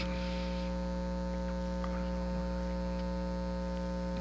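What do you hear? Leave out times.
Steady low electrical mains hum, an even buzz with many overtones.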